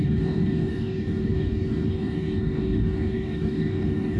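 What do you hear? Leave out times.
Jet airliner's engines at takeoff thrust, heard from inside the cabin: a loud, steady rumble through the takeoff roll and lift-off.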